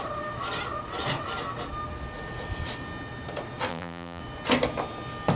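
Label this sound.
servo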